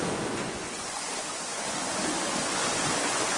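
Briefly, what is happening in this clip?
Ocean surf washing into a cove and over shoreline rocks.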